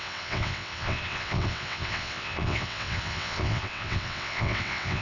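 Footsteps of someone walking in sandals on a wet path, dull thuds about twice a second, over a steady hiss of rain.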